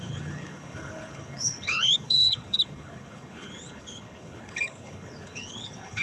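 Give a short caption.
Babblers calling in short, sharp rising chirps.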